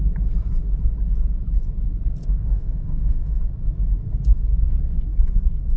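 Car driving up a parking-garage ramp, heard from inside: a steady low rumble of engine and tyre noise, with a few faint ticks.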